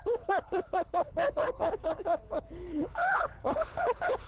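A person laughing hard in rapid, high-pitched bursts, several a second, with a few longer wheezing rises and falls about three seconds in.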